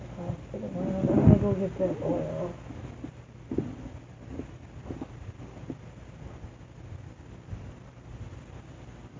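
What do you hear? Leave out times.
Kitchen things handled close to the microphone: irregular knocks and bumps.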